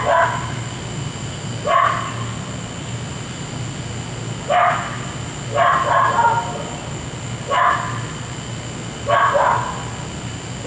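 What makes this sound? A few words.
dog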